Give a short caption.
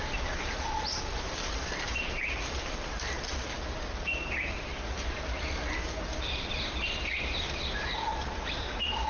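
Tropical seasonal forest ambience of several birds calling at medium distance.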